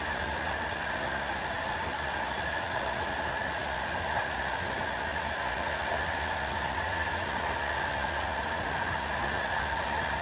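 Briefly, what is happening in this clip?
Running noise of an intercity passenger train at speed, heard from its last coach.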